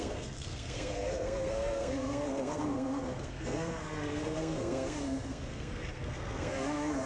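Motocross bike engine heard from the rider's helmet camera, revving up and dropping back several times under hard acceleration, over a heavy low rush of wind and engine noise.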